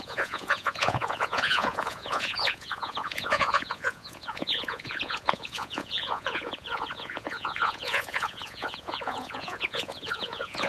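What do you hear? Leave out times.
A flock of young chickens clucking and chirping continuously while they feed.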